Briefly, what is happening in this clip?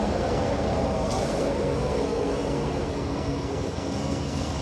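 Union Pacific diesel-electric locomotives running in a mid-train group on a loaded coal train, passing close.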